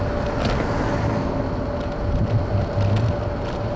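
Rumbling road and wind noise from an electric scooter on the move, with a steady faint whine and a sharp click or rattle less than a second in.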